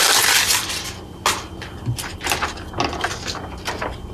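A sheet of paper being handled and put up against a whiteboard: a burst of rustling at the start, then scattered soft crinkles.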